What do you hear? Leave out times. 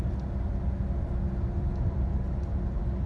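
Road noise inside a moving car.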